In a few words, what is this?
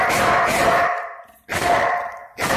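dog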